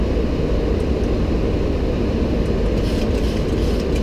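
Steady low rumble and rush of cockpit noise in a Boeing 737-800 flying its approach: airflow over the nose and the engines, heard inside the flight deck.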